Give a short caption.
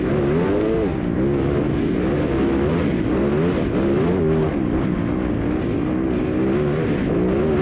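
Single-cylinder four-stroke engine of a TM EN300Fi 4T enduro dirt bike, heard from the rider's helmet camera while riding a dirt trail. The engine revs up and falls back again and again as the throttle opens and closes and the gears change.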